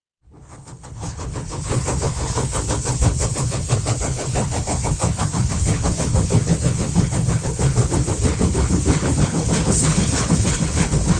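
Moving heritage train carriage heard from an open window: a steady running rumble of the wheels on the track. It fades in after a brief silence just after the start.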